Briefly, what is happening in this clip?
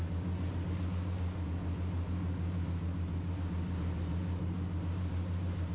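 Boat engine running steadily under way with a constant low drone, over the rush of the churning wake.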